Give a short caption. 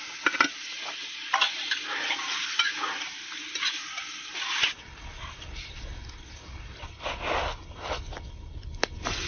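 Food sizzling as it fries in a metal cooking pot, with a metal ladle scraping and clinking against the pot as it is stirred.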